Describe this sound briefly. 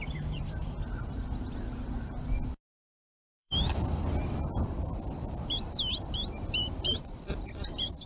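Songbirds singing.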